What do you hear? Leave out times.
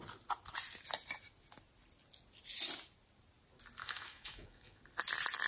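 Small hard plastic toys handled and opened by hand: scattered clicks, taps and rustling scrapes of plastic.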